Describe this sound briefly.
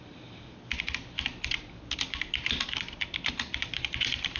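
Typing test on a compact mechanical keyboard with pudding keycaps.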